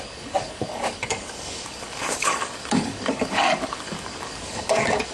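Scattered small clicks and scrapes of hands fitting a cover plate into its bracket under the gas valve of a Dometic gas fridge's burner compartment, with a few louder knocks of handling about two and a half seconds in and near the end.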